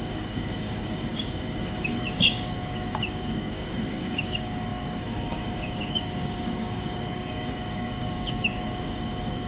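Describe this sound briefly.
Week-old Brahman chicks giving scattered soft peeps, with a few sharp taps, over a steady high-pitched drone.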